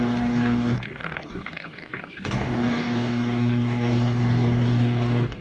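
GE dishwasher's wash pump running with a steady hum and water splashing in the tub. It cuts out about a second in, starts again about a second and a half later, and cuts out once more near the end.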